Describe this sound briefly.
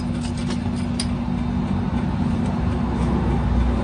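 Truck engine idling steadily under the cab.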